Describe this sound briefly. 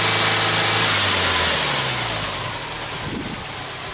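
Subaru Impreza WRX STi's turbocharged flat-four boxer engine idling.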